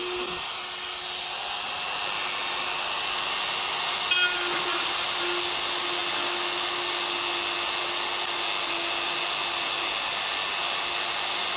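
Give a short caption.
Small handheld rotary tool spinning up and running steadily with a high whine, its spinning ABS filament tip pressed into a crack in an ABS plastic fairing to friction weld it.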